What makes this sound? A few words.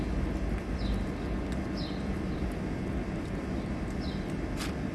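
street ambience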